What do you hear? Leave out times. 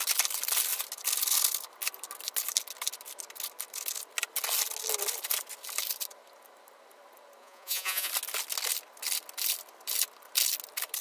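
Crinkling, rustling and light clicking as small sweets, biscuits and wrapped candies are laid by hand into a cardboard platter box.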